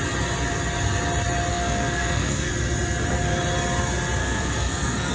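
Robot vacuum running across carpet: a steady whirring hum of its motor and brushes, with a faint whine.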